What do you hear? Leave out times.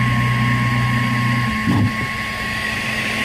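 iDraw 2.0 pen plotter with a laser module running an engraving job: the stepper motors and the laser's cooling fan give a steady hum, and the low tones change a few times as the head moves.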